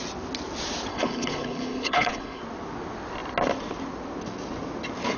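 The wooden base of an antique sewing machine knocked and shifted as it is handled: a sharp wooden knock about a second in, a louder quick double knock about two seconds in, another knock a little later, and a fainter one near the end.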